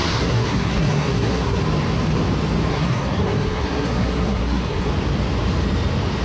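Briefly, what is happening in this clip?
MRT Yellow Line monorail train on rubber tyres pulling away along its elevated concrete guideway, a steady rumble and hiss with a low motor hum, mixed with traffic from the road below.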